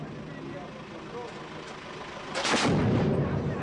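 Truck-mounted twin-barrel 23 mm cannon (ZU-23-2) firing one short burst about two and a half seconds in, its echo rolling away afterwards.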